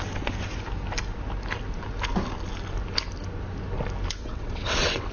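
Close-miked eating sounds: biting and chewing meat off the bone, with many small wet clicks and smacks over a steady low hum, and a louder, noisier stretch a little after four and a half seconds in.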